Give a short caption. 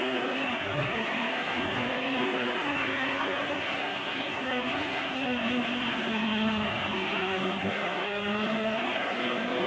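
Alfa Romeo 156 S2000 race car's 2.0-litre four-cylinder engine heard from the cockpit under hard acceleration, the pitch climbing and dropping sharply again and again as it shifts up through the gears. The revs sink back between runs as it slows for corners, with a few short sharp thumps.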